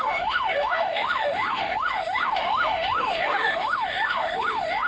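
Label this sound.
siren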